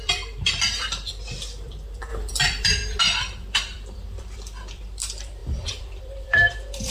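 Metal cutlery clinking and scraping against plates and a serving bowl at a dinner table: a scatter of short, irregular clinks, the sharpest a little over two and a half seconds in and again near the end.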